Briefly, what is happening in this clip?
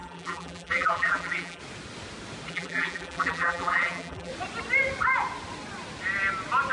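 Special-effects canyon set on the Studio Tram Tour erupting.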